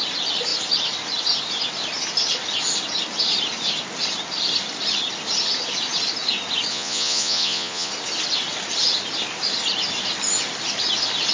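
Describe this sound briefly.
European goldfinches chattering: a continuous, busy twittering of high, quick notes, over the steady hiss of light rain.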